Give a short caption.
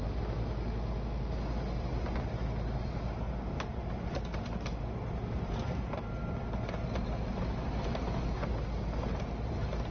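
Scania CN230UD OmniCity double-decker bus engine heard from inside the lower-deck saloon as the bus drives, a deep steady drone with road noise.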